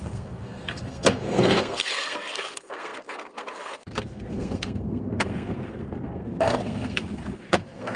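Skateboard wheels rolling over skatepark ramps and flat ground, with a few sharp clacks of the board striking the surface: one a bit over half a second in, one midway and one just before the end.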